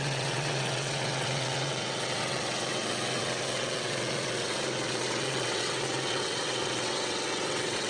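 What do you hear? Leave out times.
Diesel engine of an International farm tractor running flat out under heavy load as it drags a pulling sled, a loud steady drone.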